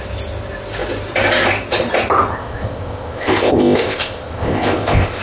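Kitchen utensils and dishes clattering in a few short bursts, with a dull thump near the end.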